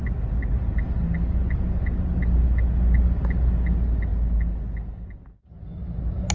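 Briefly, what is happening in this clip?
Steady low rumble of a car being driven, heard inside the cabin.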